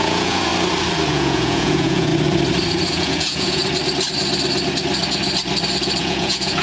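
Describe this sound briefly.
Off-road army truck engine revving up and down as it drives through a flooded stream, with water splashing and churning around its big tyres.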